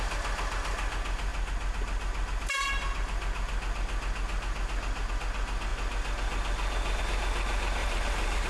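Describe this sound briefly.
Heavy truck engine rumbling steadily.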